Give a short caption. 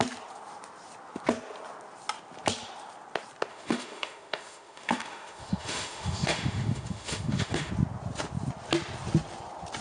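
Red-handled hatchet chopping into barked logs.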